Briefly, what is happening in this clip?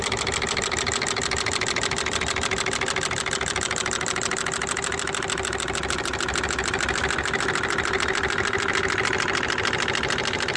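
Large Stirling engine running on concentrated sunlight from a Fresnel lens, its moving parts ticking in a rapid, even rhythm.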